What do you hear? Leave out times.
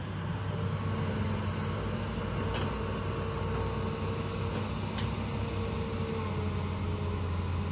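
A Hitachi Zaxis 210 hydraulic excavator's diesel engine and hydraulics run steadily under digging load, with tones that shift a little in pitch as the arm and bucket work.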